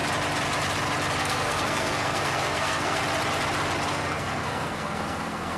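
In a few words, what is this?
tractor engine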